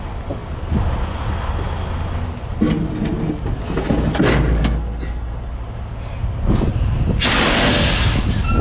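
Heavy diesel engine running steadily with a low rumble. There are a few metallic clanks about two and a half and four seconds in, and a loud hiss lasting about a second that starts about seven seconds in.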